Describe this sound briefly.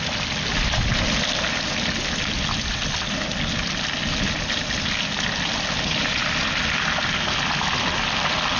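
Porgy and sweet potato frying in hot oil.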